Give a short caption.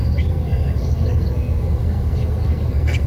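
Harsh bird calls, like crows cawing, come in short series of three or four several times over a steady low hum, with a few light knocks.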